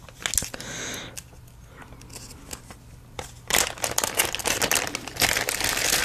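Clear plastic zip-lock bag being pulled open: a sharp snap about half a second in and another near four seconds, then steady crinkling of the plastic as the bag is handled.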